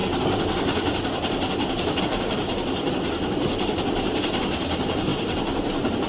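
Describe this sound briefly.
Railway train running steadily along the track: a continuous rumble of wheels and running gear that holds at an even level throughout.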